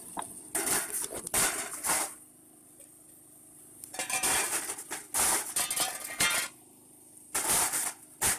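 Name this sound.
paving blocks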